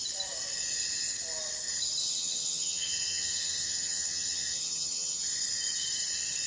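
Forest insect chorus: a steady high-pitched buzzing, with a lower whine that comes and goes in stretches of about a second and a half.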